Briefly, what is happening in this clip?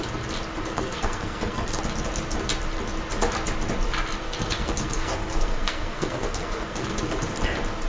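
Typing on a computer keyboard: an irregular run of faint keystroke clicks.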